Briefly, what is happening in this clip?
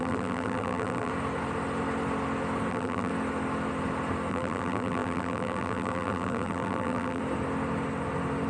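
Motorboat engine running steadily at speed over the rush of its churning wake.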